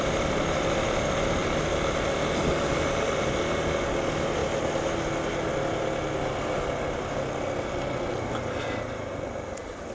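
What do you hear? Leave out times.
A motorcycle engine runs while riding.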